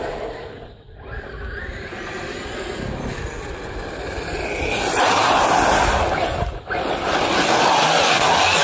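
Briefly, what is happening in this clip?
HPI Trophy Flux 1/8-scale electric buggy on 4S, its brushless motor and tyres running hard over gritty tarmac, with grit thrown up by the wheels.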